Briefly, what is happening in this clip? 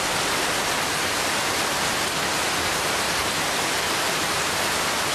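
Heavy rain falling steadily on forest foliage: a dense, even hiss with no letup.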